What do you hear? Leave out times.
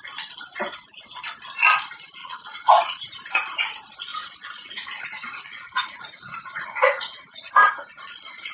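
Thick tamarind gravy bubbling in a clay pot on the boil.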